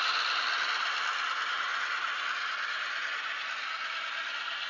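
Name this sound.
model train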